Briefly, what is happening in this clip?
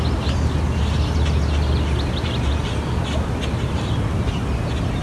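Birds chirping and calling in the background, many short scattered calls over a steady low hum, with a couple of faint clicks.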